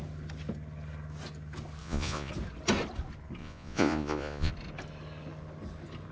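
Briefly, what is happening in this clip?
Knocks and thumps on the aluminium hull of a jon boat as an angler moves his feet and sweeps the rod while fighting a fish, over a steady low hum.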